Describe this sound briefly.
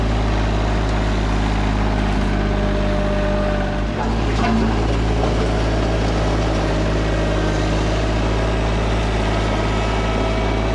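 RK 24 subcompact tractor's diesel engine running steadily at work.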